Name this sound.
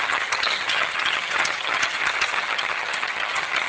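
applause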